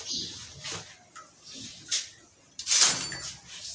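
Kitchen handling sounds: a few short scrapes and clatters of utensils and containers while spices go into a bowl of mashed potato, the loudest about three seconds in.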